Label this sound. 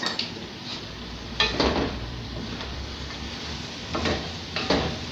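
spatula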